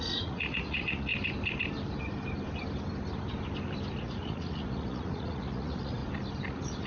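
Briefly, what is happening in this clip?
Great reed warbler singing.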